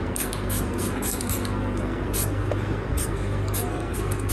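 Small perfume spray bottle spritzed several times onto a child's shirt: faint, short, high hissing puffs, with light rustling of clothing.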